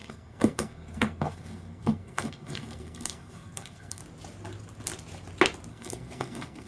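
Fluffy slime being kneaded and folded by hand on a table, giving irregular sticky clicks and pops.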